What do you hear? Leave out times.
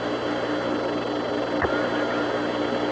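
Apollo 11 air-to-ground radio channel open between transmissions: steady static hiss with a faint hum. It opens with a short high beep.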